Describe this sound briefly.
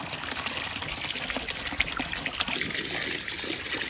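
Water pouring from a spout into a glass bowl of tomatoes and peppers and splashing over them as they are rinsed by hand.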